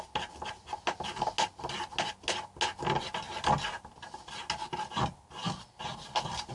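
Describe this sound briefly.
Quick, repeated scraping and rubbing strokes as paint is worked by hand across a painting surface without brushes.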